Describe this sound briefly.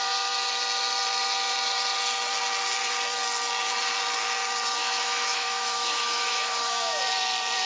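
Small gas engine of a vibratory plate compactor running at a constant speed as it is walked over pavers to settle them into the sand bed. It makes a steady, even hum.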